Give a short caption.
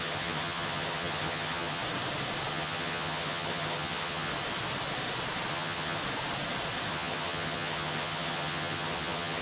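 Steady, even static hiss from the nest camera's audio feed, unchanging throughout.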